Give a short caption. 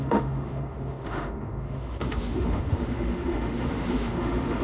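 Objects being handled and set down on a desk.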